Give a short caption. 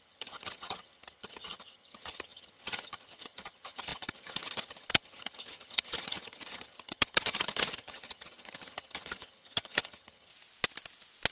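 Small plastic parts of a hydraulic hand kit clicking and snapping together as they are handled and assembled, mixed with paper rustling from the instruction sheet. The clicks come irregularly throughout.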